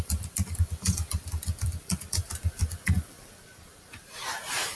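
Typing on a computer keyboard: a quick run of key clicks lasting about three seconds, then it stops.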